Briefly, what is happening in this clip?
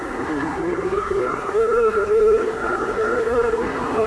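Dutch public warning modulator sirens sounding a test signal.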